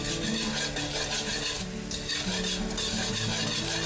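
A perforated metal spatula scraping and stirring in a steel wok, a few metal-on-metal strokes a second, over fish sauce and sugar sizzling and bubbling in a little oil as they cook down to a foamy sauce.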